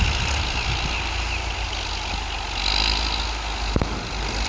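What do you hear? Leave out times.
Diesel tractor engines running steadily under load, pulling disc harrows across ploughed ground.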